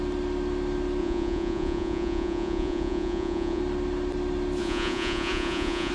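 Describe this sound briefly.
Abrasive blast cabinet blasting rust off a tractor top link's threads with glass bead: a steady machine hum throughout.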